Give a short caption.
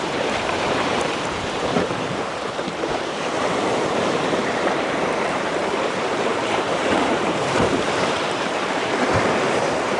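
Small sea waves washing over a rocky shore, the surf noise swelling and ebbing, with wind buffeting the microphone.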